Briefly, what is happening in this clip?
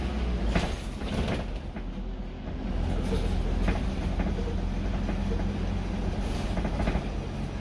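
Dennis Dart SLF single-deck bus heard from inside the passenger saloon while under way: a steady diesel engine and drivetrain drone with scattered interior rattles and clicks.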